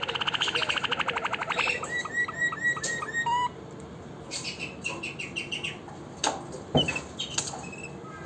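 Harz Roller canary singing: a very fast rolling trill for about two seconds, then a run of separate repeated notes, ending about three and a half seconds in. After that there are only scattered light clicks.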